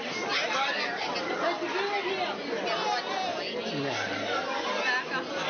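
Many children and adults chattering at once in a school gym, their voices overlapping so that no words stand out.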